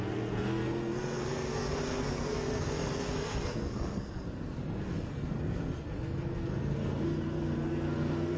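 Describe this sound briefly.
USRA B-Modified dirt track race car's V8 engine heard from inside the cockpit at racing speed.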